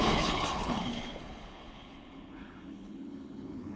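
Stone rubble crashing down and settling, dying away after about a second and a half into a quiet, steady ambient noise.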